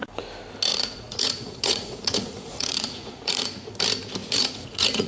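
Ratchet spanner clicking in short strokes about twice a second, starting about half a second in, as nuts are run down on the bolts that hold a balance weight to the crankshaft.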